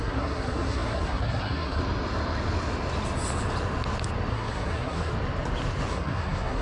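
Footsteps and rustling through dry tussock grass and over rock, with a few small snaps, under a steady low rumble of wind on the microphone.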